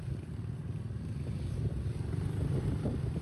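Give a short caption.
Small quad bike engines running with a low, steady exhaust note as several riders move around.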